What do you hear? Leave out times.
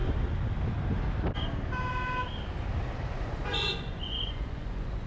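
Road traffic with a steady low rumble and vehicle horns honking.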